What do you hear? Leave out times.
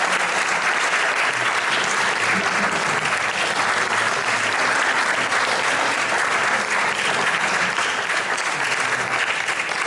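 An audience applauding steadily, a dense wash of many hands clapping.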